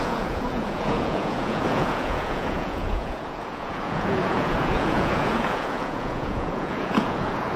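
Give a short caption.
Shallow sea water lapping and washing at the shore of a pebble beach, with wind buffeting the microphone.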